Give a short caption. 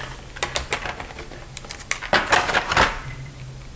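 Clear plastic blister trays clicking and crackling faintly as they are handled and pulled apart.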